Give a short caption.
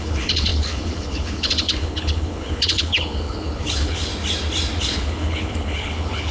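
Western bluebird giving short, sharp calls again and again at uneven intervals.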